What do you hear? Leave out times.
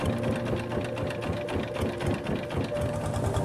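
Motorboat engine running steadily with a fast, even clatter.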